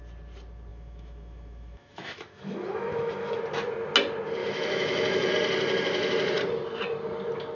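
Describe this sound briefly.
Wood lathe motor spinning down with a falling whine.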